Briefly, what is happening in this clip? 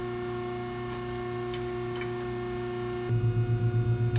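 Steady machine hum, made of several tones, from a hydraulic U-bolt bender's power unit running.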